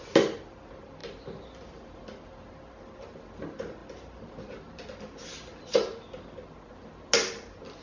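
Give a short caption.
Irregular clicks and knocks of a photo softbox light and its stand being adjusted by hand, about a dozen sharp handling sounds spread out with quieter gaps between them.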